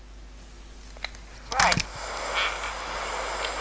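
A faint click from the cassette player's controls. About halfway through, the steady hiss of a cassette tape starting to play back comes in and holds.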